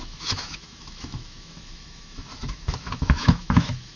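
Wooden spatula pushing sliced char siu pork around a frying pan: scattered knocks and scrapes against the pan, coming thickest about three seconds in.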